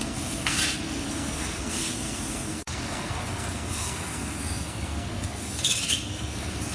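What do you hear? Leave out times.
Steady running noise of a powered-up Amada LC 2415 Alpha IV NT CNC laser cutting machine and the workshop around it.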